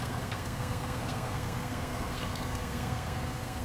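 A steady low mechanical hum with a faint steady tone running through it, unchanging throughout.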